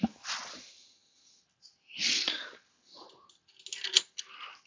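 A person breathing close to the microphone, three soft breaths about two seconds apart, with a short knock near the start and light clicks of small plastic clamp parts being handled and fitted around a metal tube.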